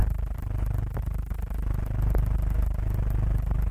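Steady low hum and rumble of an old film soundtrack between lines of narration, with a faint click about a second in and a sharper click a little after two seconds.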